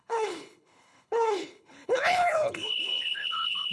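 A man's comic cries of pain, four short wails that each fall in pitch. About three seconds in, a steady high whistle tone starts and holds to the end.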